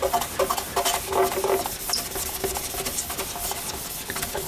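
Cloth rag with buffing compound being rubbed by hand over the lacquered wooden back of a hurdy-gurdy: faint, irregular rubbing strokes. This is the polishing stage that buffs a sanded dull spot back to a shine.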